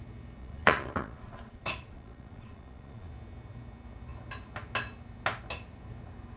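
Glass kitchenware knocking and clinking against the counter and dishes. A few sharp clinks come about a second in, and a quicker cluster around five seconds in.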